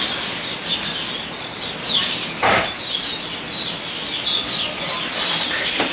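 Small birds chirping faintly and continually, many short falling chirps, with one louder short sound about two and a half seconds in.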